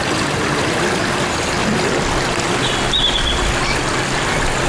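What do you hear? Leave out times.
Steady outdoor background noise, an even hiss, with a few faint high chirps.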